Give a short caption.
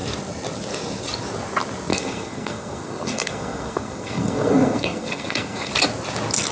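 Close-miked eating of white bean stew and rice: a metal spoon clinking and scraping in the dish, and wet chewing with many small mouth clicks, in several spells of fuller chewing.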